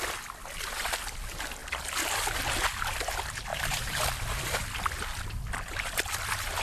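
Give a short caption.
Shallow muddy water splashing and sloshing irregularly as a person wades through it and gropes in the mud by hand, over a steady low rumble of wind buffeting the microphone.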